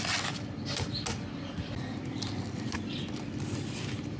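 Paper rustling and a few sharp clicks as a spiral-bound notebook's pages are turned and handled: a rustle at the start, then two clicks about a second in and another near three seconds.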